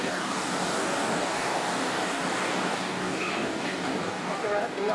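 Ocean surf breaking and washing in shallow water, a steady rushing wash, with people's voices calling out in the second half.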